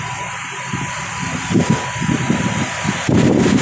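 Steady outdoor background noise, with low bumps about two seconds in and a louder run of them near the end.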